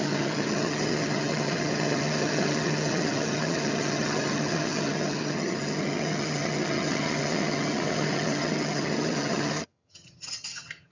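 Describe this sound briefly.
A handheld gas torch burning with a steady hiss as its flame heats the clamped joint of a brass band.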